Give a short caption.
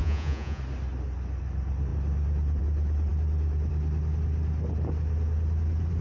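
A Raptor's engine running steadily at low speed as it drives along a dirt trail, a continuous low drone that rises and falls slightly in level.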